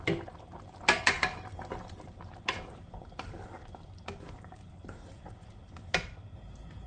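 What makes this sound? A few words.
cooking pan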